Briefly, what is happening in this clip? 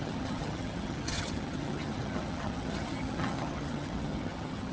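Sany hydraulic crawler excavator's diesel engine running steadily under load as it swings a bucket of sand over a dump truck and empties it into the bed.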